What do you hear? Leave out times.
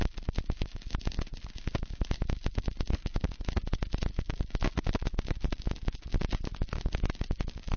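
Harsh noise wall: a loud, dense, unchanging mass of distorted static and crackle.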